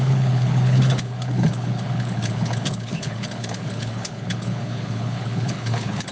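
Off-road 4x4's engine running, heard from inside the cabin, with constant rattling and clinking of loose parts as the vehicle bounces along a rough dirt track. The engine hum becomes quieter about a second in.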